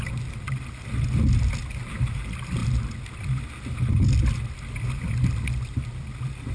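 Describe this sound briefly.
A sculled open-water rowing boat, a Little River Marine Heritage 18, under steady rowing.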